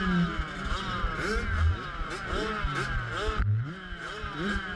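Several motocross bike engines revving at the start line, throttles blipped over and over so the pitch keeps rising and falling in overlapping waves. About three and a half seconds in, one engine drops off sharply and then sweeps back up. The bikes are held behind the start elastic, waiting for it to drop.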